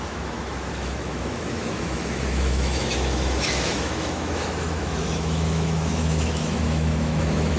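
Heavy diesel trucks passing close by: engine drone and tyre rumble over steady traffic noise, growing louder about two seconds in, with a steady engine note through the second half.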